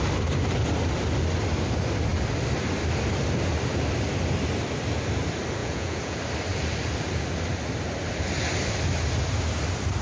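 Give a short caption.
Surf breaking on a sandy beach, a steady wash of waves, with wind buffeting the microphone.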